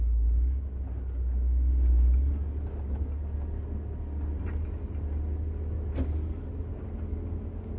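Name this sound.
motor grader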